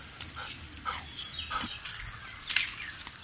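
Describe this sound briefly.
A German shepherd panting and snuffling, with a few short taps and scrapes scattered through.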